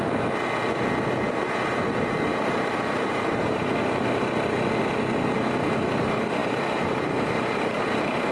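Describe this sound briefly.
Honda ATV engine running as the quad rides along a dirt trail, a steady engine note.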